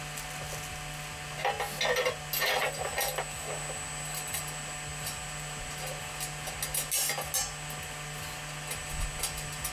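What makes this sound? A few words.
barbecue parts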